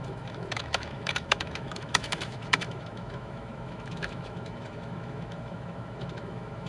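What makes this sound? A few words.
computer keyboard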